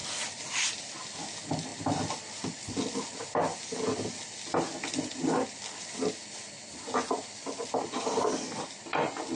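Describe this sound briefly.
A long, thin wooden rolling pin working a sheet of dough on a tabletop: irregular knocks and thuds as the pin is rolled, lifted and set down, with soft rubbing between them.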